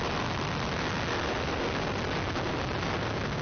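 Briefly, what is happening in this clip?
Motorcycle running flat out at top speed, its engine buried under heavy wind noise on the microphone. The recording is very loud and overloaded.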